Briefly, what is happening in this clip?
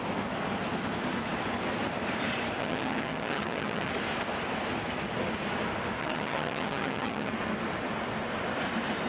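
Freight cars of a long mixed freight train rolling past at close range: a steady, loud rumble and clatter of steel wheels over the rails.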